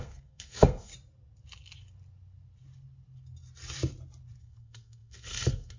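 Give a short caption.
Winco KC-401 Chinese vegetable cleaver slicing through a red onion and striking a wooden cutting board.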